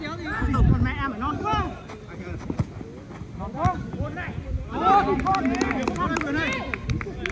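Football players shouting and calling to each other across the pitch, quieter through the middle, then louder again from about five seconds in, with several short sharp knocks among the shouts.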